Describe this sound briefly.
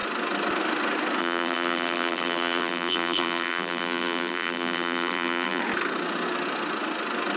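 Miniature toy tractor running steadily with an even, engine-like hum.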